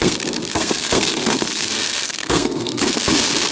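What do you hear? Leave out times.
Russian Pyrotechnics 'Gardens of Semiramis' RC885 fireworks cake (150 shots, 1.2-inch calibre) firing shot after shot in rapid succession, with bursts overhead.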